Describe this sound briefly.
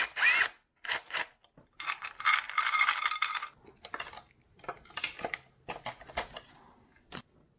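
Cordless drill-driver run in short bursts, its motor whine rising at each start.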